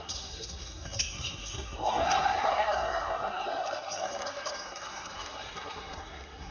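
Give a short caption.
Basketballs bouncing on a hardwood gym floor in repeated dribbling thuds, echoing through a large hall.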